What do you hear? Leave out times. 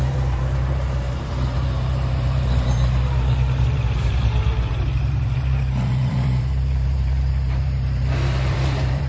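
Heavy earthmoving vehicle's diesel engine running steadily.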